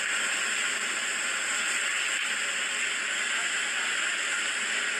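Oysters sizzling on a very hot flat griddle: a steady hiss.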